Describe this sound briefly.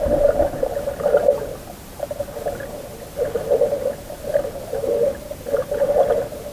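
Muffled underwater sound heard through an action camera's waterproof housing.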